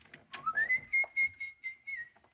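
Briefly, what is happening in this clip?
A person whistling a short wandering tune.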